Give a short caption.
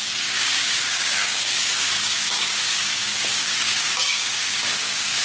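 Pork rib pieces sizzling in a hot wok, stir-fried with a metal spatula that scrapes through them, with a few short clinks of the spatula against the pan.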